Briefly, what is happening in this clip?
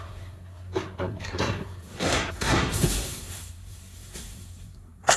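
Metal pipe gate panel knocking and rattling as a person climbs it.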